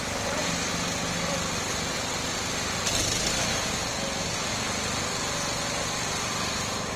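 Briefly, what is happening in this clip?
A small boat's quiet engine running with water moving around the hull.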